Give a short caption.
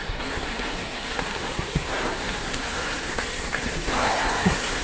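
Mountain bike ridden over a rough trail: wind rushing over the microphone, with scattered knocks and rattles from the bike over bumps.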